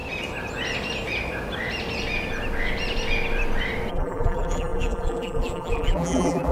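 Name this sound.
bird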